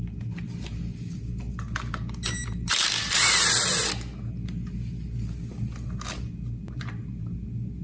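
Cordless driver spinning a small bolt out of a generator's alternator end. A short loud burst comes about three seconds in, then a run of under a second. Light clicks of parts and tools being handled fall before and after it.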